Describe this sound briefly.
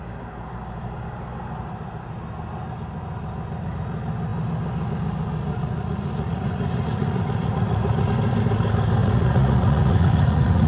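Class 37 diesel locomotive 37402, with its English Electric V12 engine, hauling a passenger train over the crossing.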